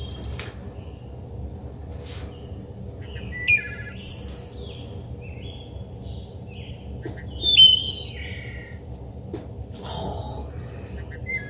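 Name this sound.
bird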